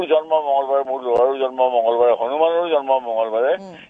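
A man speaking continuously over a telephone line, his voice thin and narrow as through a phone.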